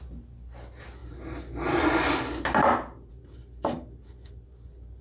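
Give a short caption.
A board being handled and pushed into place on a wooden table-saw crosscut sled.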